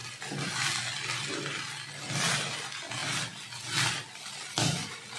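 Silicone spatula stirring sabudana khichdi around a kadhai, with soft scraping and rustling strokes about once a second as the mixture is turned and roasted.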